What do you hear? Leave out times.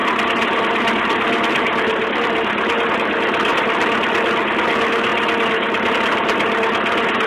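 Fordson Major tractor engine running steadily while driving, heard loud and close from the driver's seat.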